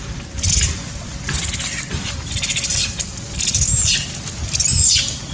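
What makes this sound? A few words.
monkey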